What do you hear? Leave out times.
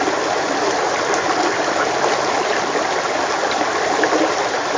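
Shallow rocky stream babbling steadily as water runs over and between stones.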